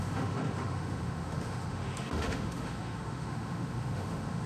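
A sharp knock a little over two seconds in, and a smaller one near the end, over a steady low hum.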